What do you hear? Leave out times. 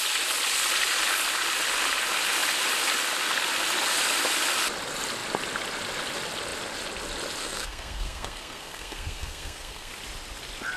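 Fish pieces deep-frying in vegetable oil in a large iron kadai: a continuous hissing sizzle with fine crackles. Its level jumps abruptly up or down several times.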